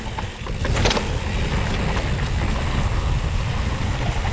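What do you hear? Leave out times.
Wind rushing over the microphone of a camera riding along on a mountain bike at speed, with tyres running over dirt and the bike rattling over the ground.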